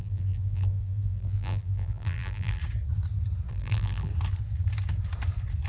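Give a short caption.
Jars, bottles and a cardboard packet being set down and moved about on a wooden plank shelf: scattered light knocks and clinks with some rustling.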